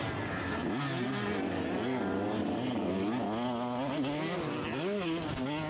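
KTM SX150 single-cylinder two-stroke motocross engine at racing speed, revving up and down repeatedly as the rider works the throttle and gears, its pitch rising and dropping several times before holding steadier near the end.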